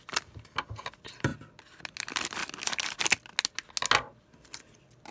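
Foil blind-bag wrapper crinkling and crackling in the hands, a rapid run of small sharp crackles that thins out about three and a half seconds in.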